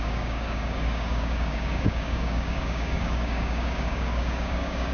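Steady engine and road rumble from inside a moving vehicle on a winding concrete road, with one brief knock about one and a half seconds in.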